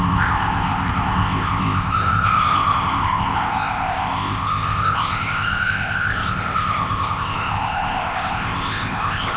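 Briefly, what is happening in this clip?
Several emergency-vehicle sirens wailing at once, overlapping, each slowly sweeping up and down in pitch.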